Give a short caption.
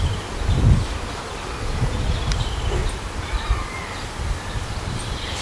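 Outdoor garden ambience.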